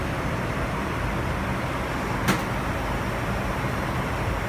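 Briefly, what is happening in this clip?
Steady airliner cabin noise in flight, an even rush of engine and airflow.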